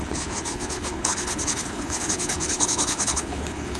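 Graphite pencil scratching quick back-and-forth hatching strokes on sketchbook paper, laying in tone. It comes in faint runs of rapid strokes with brief pauses between them.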